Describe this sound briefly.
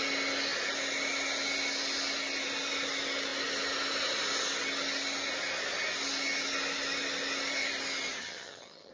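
Handheld hair dryer blowing steadily onto wet acrylic pour paint: a constant rush of air over a steady motor hum.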